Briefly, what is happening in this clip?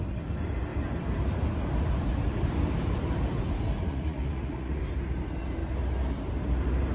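Freight cars rolling past at close range.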